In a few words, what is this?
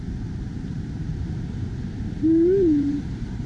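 wind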